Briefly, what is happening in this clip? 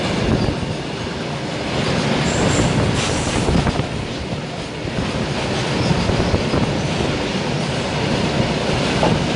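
Fully loaded coal wagons of a freight train rolling past, wheels clattering over the rail joints in a continuous clickety-clack.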